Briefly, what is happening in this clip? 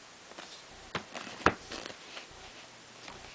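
Cardboard retail box of a wireless router being handled and opened. There are a few sharp taps and knocks.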